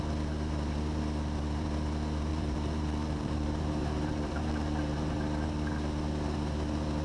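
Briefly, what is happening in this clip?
Light aircraft's engine and propeller droning steadily in level cruise: an even, unchanging hum made of several steady low tones.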